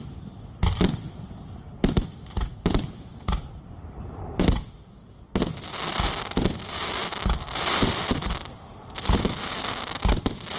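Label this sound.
fireworks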